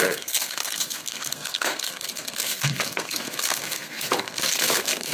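Foil Pokémon TCG booster pack wrapper crinkling and crackling as it is handled and opened, in a rapid, irregular run of crackles.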